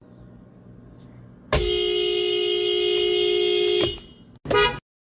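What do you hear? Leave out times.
Hybrid car's horn sounded from the steering wheel and heard from inside the cabin.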